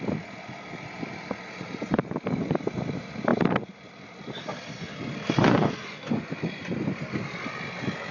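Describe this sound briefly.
Swapped-in 5.9 Cummins 12-valve diesel in a Ford F250 running at low revs as the truck crawls over a high curb in low gear.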